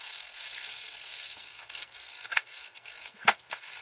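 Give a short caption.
Sandpaper wrapped on a profile sanding block being rubbed by hand along a primed hard-plastic steering wheel: repeated quick rasping strokes.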